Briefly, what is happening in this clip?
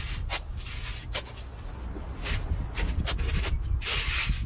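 Steel spade scraping and digging into dry sand, with sand pouring off the blade into a plastic bucket: a run of short scrapes and several longer pours.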